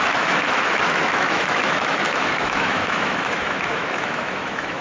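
Applause from a crowd, many hands clapping, fading out steadily.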